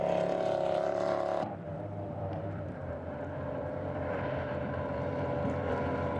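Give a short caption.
Powerboat engines running at high speed on open water.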